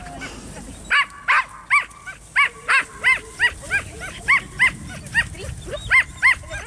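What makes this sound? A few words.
dog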